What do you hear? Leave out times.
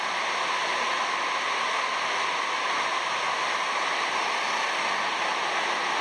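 Loud, steady hiss that never changes, with no engine note or other distinct sound in it.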